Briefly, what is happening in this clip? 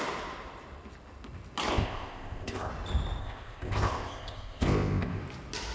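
Badminton rally.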